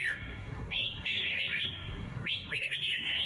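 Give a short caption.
Red-whiskered bulbul singing.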